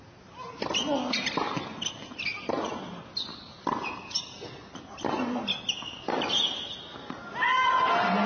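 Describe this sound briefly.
Tennis rally on a hard court.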